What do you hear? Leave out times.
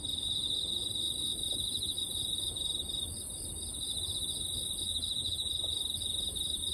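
Chorus of night-singing insects: a steady, rapidly pulsing trill.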